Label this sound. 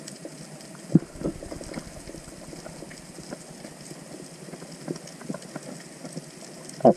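water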